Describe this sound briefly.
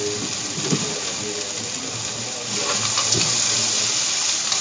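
Diced tempe and roasted peanuts sizzling in sambal in a wok while a spatula stirs and scrapes through them, with small clicks of the spatula against the pan.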